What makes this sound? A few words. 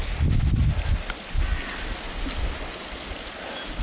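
wind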